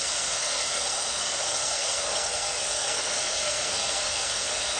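Steam blowing off from the top of Nickel Plate Road 765's boiler (a 2-8-4 Berkshire steam locomotive standing still), most likely its safety valves releasing excess pressure: a loud, steady hiss that cuts off abruptly just before the end as the valves reseat.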